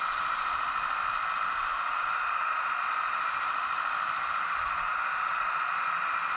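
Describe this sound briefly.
Hydraulic pump of a radio-controlled Kubota U17 model mini excavator running, a steady whirr that holds the same pitch and level while the boom and bucket are worked.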